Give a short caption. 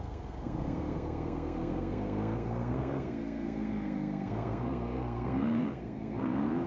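Motorcycle engine riding a dirt trail.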